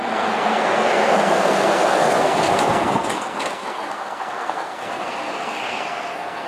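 BNSF freight train cars rolling past on the rails, loudest for a few seconds, then settling to a steady, lower noise of wheels on track.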